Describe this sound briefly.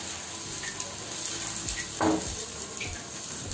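Ridge gourd dosa batter sizzling on a hot pan as a steel ladle spreads it in circles. A single sharp clink.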